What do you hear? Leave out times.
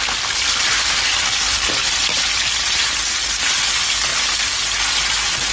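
Sliced raw beef sizzling in hot oil with garlic in a metal wok. The sizzle is loudest just after the meat goes in and eases off gradually, with a few clicks from a metal spatula stirring against the wok.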